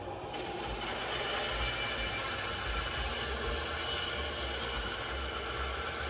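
Ryobi bandsaw ripping along the edge of a rough scrap 2x4: the steady hiss of the blade cutting wood over the motor's low hum. The cutting noise turns sharply brighter about half a second in.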